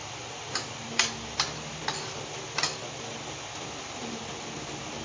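Five light, sharp clicks over about two seconds, starting just under a second in: tableware tapping during a meal. A steady low hum runs underneath.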